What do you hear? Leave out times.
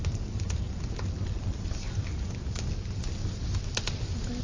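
Kabocha squash slices sizzling in a ridged grill pan over a wood fire, with irregular sharp crackles and pops and a steady low rumble underneath.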